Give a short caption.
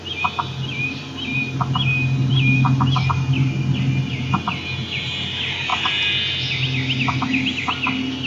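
Small RC biplane's geared electric motor and propeller humming in flight, fading and returning as it circles.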